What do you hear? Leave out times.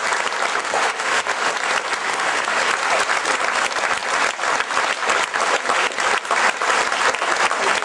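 A large seated audience applauding: dense, steady clapping.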